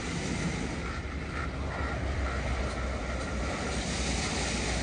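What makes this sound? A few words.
car wash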